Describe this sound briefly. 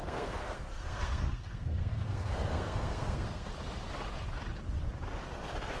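Wind rushing over an action camera's microphone while skiing downhill.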